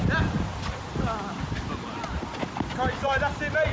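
Players' voices calling out during a handball match, loudest near the end, with a few sharp knocks of play such as the ball being thrown, caught or bounced.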